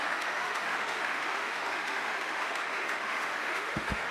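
A large audience applauding steadily, many hands clapping together. A few short low thumps come near the end.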